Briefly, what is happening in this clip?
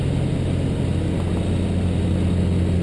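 Truck engine running steadily at low speed, a continuous low drone with little change in pitch.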